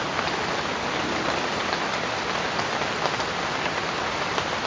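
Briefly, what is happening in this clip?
Steady rain falling on leaves: an even patter with scattered sharper drop hits close by.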